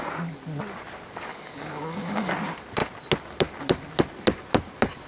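A metal tent stake being hammered into the ground: about eight quick, sharp strikes with a high metallic ring, roughly three a second, in the second half.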